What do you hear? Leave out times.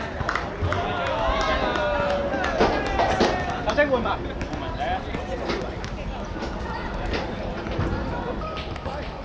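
Football being kicked and bouncing on a hard outdoor court in sharp knocks, under players' shouting voices.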